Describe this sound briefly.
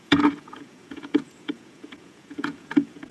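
Irregular knocks and taps of a bird landing, hopping and pecking on a wooden platform feeder covered in seed.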